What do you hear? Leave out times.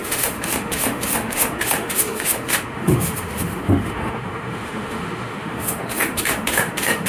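A deck of tarot cards shuffled by hand.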